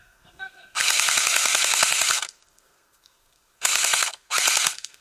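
Airsoft electric gun, a D-Boys KAC PDW, firing full-auto: a rapid string of mechanical clacks lasting about a second and a half, then two short bursts near the end.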